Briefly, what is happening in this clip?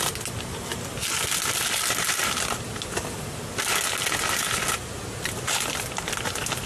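Plastic instant-ramyeon packets crinkling and being torn open.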